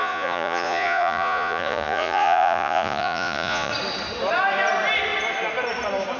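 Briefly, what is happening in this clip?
Basketball dribbled on a hardwood gym floor during a game, with players' and spectators' voices calling out in an echoing sports hall.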